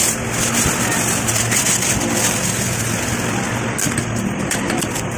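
Thin plastic bag crinkling as it is drawn over a plastic squeeze bottle and twisted closed at the neck, with three sharp clicks about three and a half to four and a half seconds in. A steady low hum runs underneath.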